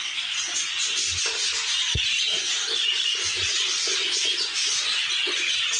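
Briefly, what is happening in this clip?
Budgerigars chattering without pause, a dense high-pitched twittering, with scattered soft knocks and rustles from a hand working in the wooden nest box.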